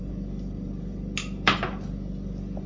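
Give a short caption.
A metal spoon ladling sauce from a glass cup over stuffed vegetables in a grill pan: scattered sharp clinks of spoon on glass and pan, two louder than the rest, with brief pouring and dripping sounds over a steady low hum.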